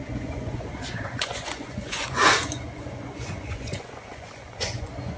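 A small dog gnawing and mouthing a large beef rib bone: scattered clicks and knocks of teeth on bone and of the bone against the hard floor, with a louder scrape about two seconds in as it picks the bone up and carries it.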